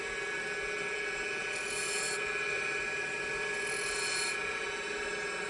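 Wood lathe running steadily with a motor whine, spinning a wooden handle. Twice, about one and a half and three and a half seconds in, a small pointed turning tool is touched to the spinning wood and cuts a groove, with a short hissing scrape each time.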